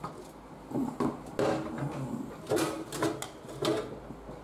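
A scattered series of sharp clicks and knocks from small hard objects being handled and set down, the loudest about one and a half seconds in.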